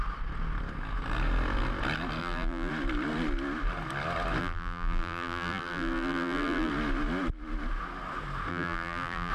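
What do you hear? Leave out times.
On-board sound of a motocross bike's engine racing around a dirt track, its pitch rising and falling over and over as the rider revs out and backs off through corners and straights, with wind and chassis clatter mixed in and the sound briefly dropping out now and then.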